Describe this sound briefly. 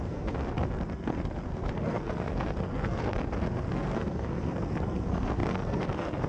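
Steady wind noise rushing over the microphone of a sport motorcycle riding at road speed, mixed with the bike's engine and road noise.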